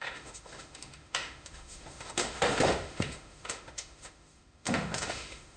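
Power cables and a plastic power-supply brick being handled and set down on a hard floor: scattered light knocks, clicks and rustles, the loudest cluster about two and a half seconds in.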